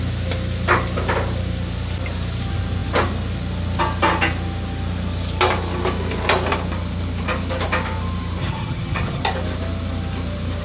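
Eel fillets sizzling on a wire grill rack over a steady low hum. Sharp metal clinks of tongs against the rack come several times, the loudest around a half, five and a half and six and a half seconds in.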